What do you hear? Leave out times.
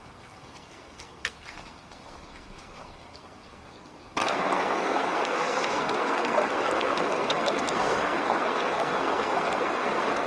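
A faint start with a few light clicks.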